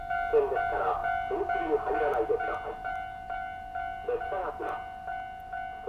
takasaki, at a railway crossing
at a railway crossing close to the main station, signals that announce the train arrival, closing of the gate, train passing, cars driving again
international city scapes - social ambiences and topographic field recordings
3 August 2010, ~13:00